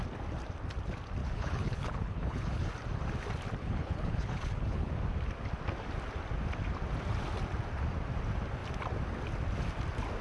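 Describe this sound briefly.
River rapids rushing and splashing against a kayak's bow, with heavy wind buffeting on the microphone.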